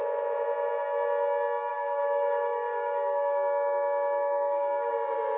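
Civil defense siren wailing, a loud steady multi-tone wail that slowly sinks in pitch over the last few seconds.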